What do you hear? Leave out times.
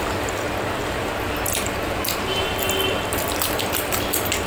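Fingers squishing rice into mutton curry on a plate, and chewing.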